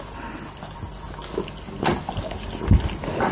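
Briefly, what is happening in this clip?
Puppies suckling from their mother dog: a patter of small wet sucking and smacking clicks.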